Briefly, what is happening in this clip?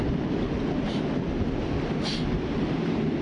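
Sea washing and lapping over a rocky shoreline, with surf breaking farther out, under heavy wind buffeting on the microphone that makes a steady loud rumble.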